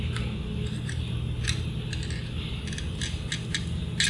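Soldering iron heating copper desoldering braid on the solder joints of a vintage transistor radio's circuit board: small irregular clicks and crackles as the old electrolytic capacitors are desoldered, the sharpest about four seconds in, over a faint low hum.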